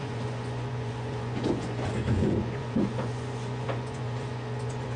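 Steady room hum with a few short knocks and clicks of handling at a desk, bunched between about one and a half and four seconds in.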